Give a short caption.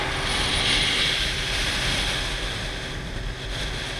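Sport motorcycle riding at road speed: wind rushing over the camera with a steady engine drone underneath, easing off briefly a few times.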